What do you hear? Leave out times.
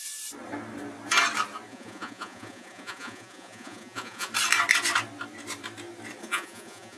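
Angle grinder running with a steady, slightly wavering high whine over the hiss of its disc grinding the edge of a round steel sheet.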